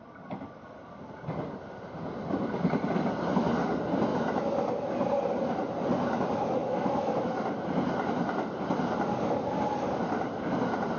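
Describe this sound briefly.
Shirasagi limited express electric train running through the station.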